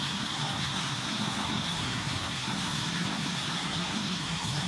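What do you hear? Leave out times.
Steady outdoor background noise.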